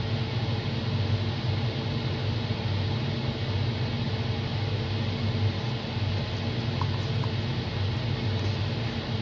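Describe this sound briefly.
A steady low hum with an even hiss, like a fan or other running room equipment, holding the same level throughout with no distinct knocks or clicks.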